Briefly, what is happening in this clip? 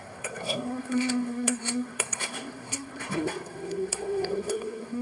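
Metal spoon and fork clinking and scraping against a ceramic plate while eating, with a handful of sharp separate clinks.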